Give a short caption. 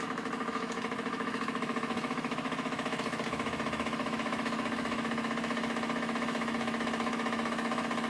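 Wilesco D16 toy live steam engine running fast: a rapid, steady chuffing clatter from its cylinder and running gear, with steam hissing.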